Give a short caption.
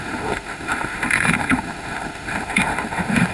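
Muffled underwater noise heard through a GoPro's waterproof housing inside a crab pot. Irregular sharp clicks and knocks come from Dungeness crabs crawling over the pot mesh and against the camera.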